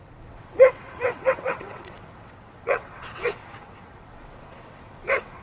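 A dog barking during play: a quick run of four short barks about a second in, two more around three seconds, and a single bark near the end.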